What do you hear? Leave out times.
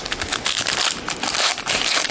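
Foil trading-card pack wrappers crinkling and crackling as the packs are handled and opened.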